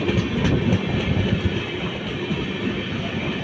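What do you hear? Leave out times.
Passenger train of LHB coaches running through at speed: fast, even clickety-clack of the wheels over the rail joints.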